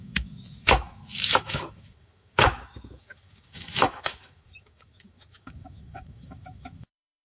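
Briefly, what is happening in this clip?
Scattered sharp clicks and knocks at irregular intervals, with a few stretches of near silence between them.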